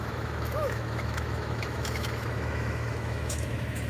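Steady low drone of a large diesel engine running at idle, with a few faint clicks over it.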